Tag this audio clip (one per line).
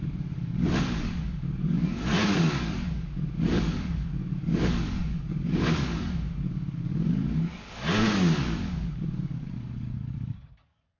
engine
ducati
rev
motorcycle
v4
motorbike
harley-davidson
bike
panigale
recording